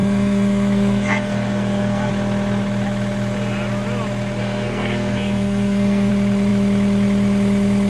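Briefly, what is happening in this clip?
John Deere 316GR skid steer's diesel engine running steadily close by, its sound swelling and easing a few times as the machine is worked.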